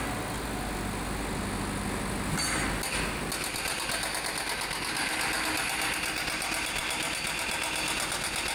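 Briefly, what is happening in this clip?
A JCB 3DX backhoe loader's diesel engine runs steadily.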